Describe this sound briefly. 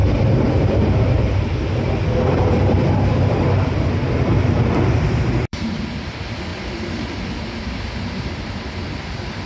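Jet engines of twin-engine airliners flying overhead: a steady, loud, deep rumble.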